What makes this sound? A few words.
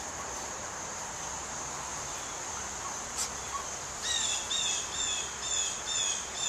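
bird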